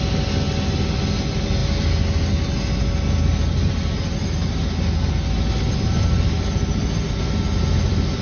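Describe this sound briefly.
Helicopter cabin noise in flight: the steady drone of the engine and rotor.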